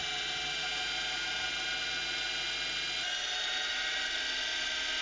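Washing-machine universal motors running off a 12-volt battery: a steady, high brushed-motor whine. The mix of tones shifts slightly about three seconds in.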